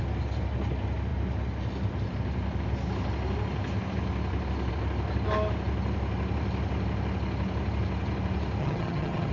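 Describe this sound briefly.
Caterpillar C13 diesel engine of a 2009 NABI 416.15 (40-SFW) transit bus, heard inside the cabin from the rear seat, running with a steady deep drone.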